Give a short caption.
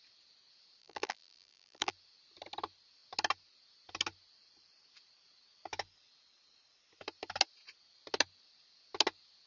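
Hand chisel paring wood out of a drilled recess in a spalted maple slab.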